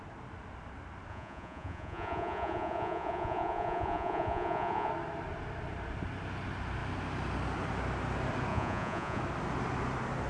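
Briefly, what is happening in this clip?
Distant Via Rail train horn sounding two long blasts, each a chord of several tones.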